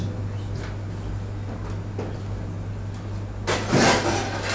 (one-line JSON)
{"title": "köln, palmstr. - vietnamese restaurant", "date": "2010-11-30 19:55:00", "description": "small vietnamese restaurant ambience, ventilation hum", "latitude": "50.94", "longitude": "6.94", "altitude": "54", "timezone": "Europe/Berlin"}